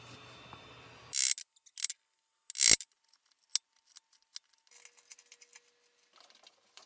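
Hand work with a chisel on a wood inlay pocket: three loud, sharp scraping strokes in the first three seconds, then light scratching and small ticks.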